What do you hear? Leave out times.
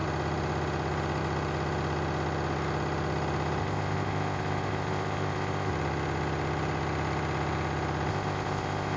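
Candy front-loading washing machine in its spin cycle, the drum turning at a steady high speed with a constant motor hum and whine that holds the same pitch throughout.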